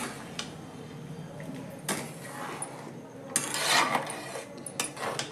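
Metal spatula stirring and scraping thick sevaiyan (vermicelli in milk) in a metal kadhai, in a few irregular strokes with the odd clink against the pan, the loudest about three and a half seconds in.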